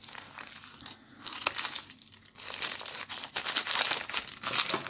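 Plastic postal mailer bag crinkling and rustling as it is cut with scissors and pulled open by hand, with irregular sharp crackles.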